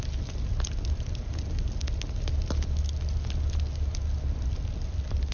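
Fireplace fire crackling, with frequent small pops and snaps over a steady low rumble of the flames.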